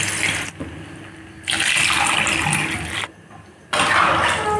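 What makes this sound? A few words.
water pouring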